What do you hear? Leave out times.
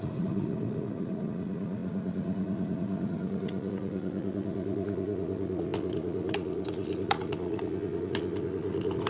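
2004 Mustang GT's 4.6 L V8, breathing through long-tube headers, an off-road H-pipe and Mac mufflers, starting cold.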